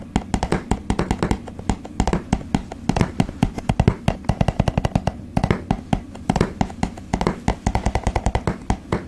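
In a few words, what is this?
tapping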